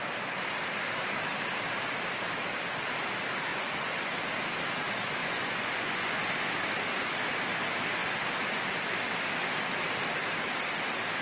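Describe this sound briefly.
Heavy typhoon rain falling in a steady downpour, with runoff pouring off a corrugated metal roof edge.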